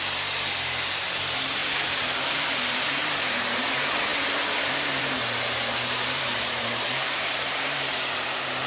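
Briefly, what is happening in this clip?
Super stock pulling tractor's turbocharged diesel engine running flat out under heavy load as it drags a weight-transfer sled down the track, with a high steady whine over the engine noise.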